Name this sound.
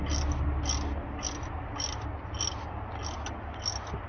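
ratchet wrench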